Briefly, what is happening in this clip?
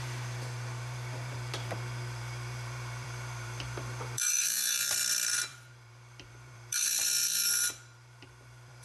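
Homemade automated bandsaw blade sharpener running. Its electric grinder hums steadily.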